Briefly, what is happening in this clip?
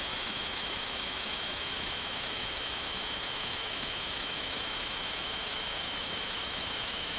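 A steady high-pitched whine over a constant hiss, with a fainter lower tone beneath it that sags slightly in pitch.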